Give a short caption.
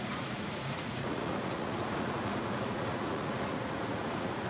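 Road planing (cold milling) machine at work: loud, steady machinery noise of its engine and conveyor, with asphalt planings pouring off the conveyor into a tipper truck.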